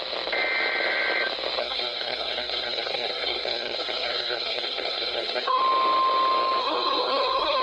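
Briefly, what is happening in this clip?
RadioShack NOAA weather radio receiving an emergency alert through heavy static.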